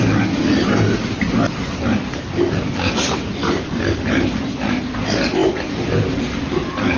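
Several pigs grunting and munching madre de agua leaves, with many short crunching and snapping clicks of chewing mixed in with the low grunts.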